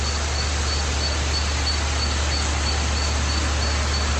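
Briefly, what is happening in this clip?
Steady rushing noise with a deep rumble, recorded on a flooded railway platform.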